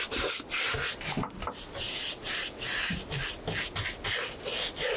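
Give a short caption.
Paintbrush bristles scrubbing paint onto rough wooden wall boards in quick repeated strokes.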